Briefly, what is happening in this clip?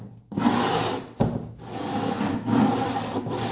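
A flat melamine sanding board faced with 60-grit sandpaper is rubbed back and forth over the wooden edge of a cajón in long, scratchy strokes, truing the edge flat so the back panel will glue on perfectly.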